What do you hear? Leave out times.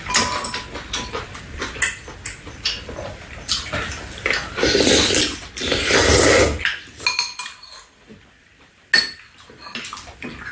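Metal spoons and chopsticks clinking against bowls, with slurping and chewing as two people eat fish cake hot pot broth.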